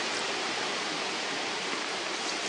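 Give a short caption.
A steady, even hiss of outdoor background noise, with a few faint ticks.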